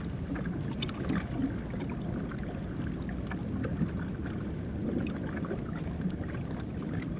Vinišće, Kroatien - Vinišće - quay wall
Vinišće - quay wall. [I used an MD recorder with binaural microphones Soundman OKM II AVPOP A3]
Vinišće, Croatia, 16 August 2008